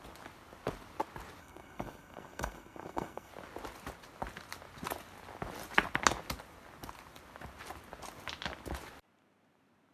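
A hiker's footsteps on a rocky trail: irregular boot steps scuffing and knocking on rock and gravel, loudest about six seconds in. They cut off suddenly near the end.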